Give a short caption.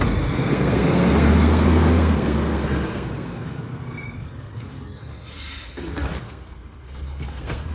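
Autocar ACX garbage truck with a Heil front-loader body and Curotto-Can arm.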